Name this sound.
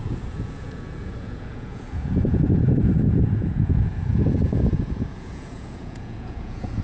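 car interior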